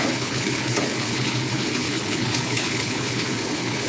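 Potatoes, drumsticks and tomato sizzling and bubbling in a kadai of freshly added water and oil while a spatula stirs them, with a few light scrapes of the spatula against the pan.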